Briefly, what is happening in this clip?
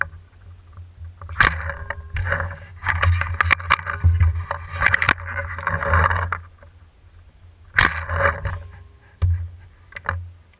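Handling noise on a camera mounted on an Airrow bow.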